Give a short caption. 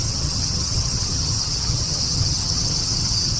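Chorus of night insects, a continuous high shrill that holds steady throughout, over a low steady rumble.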